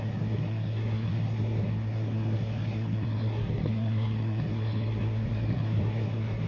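A machine running with a steady low hum that does not change.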